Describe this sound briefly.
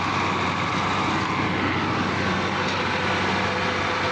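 New Holland combine harvester running steadily, its engine and threshing machinery heard up close from on top of the machine beside a grain tank full of rice.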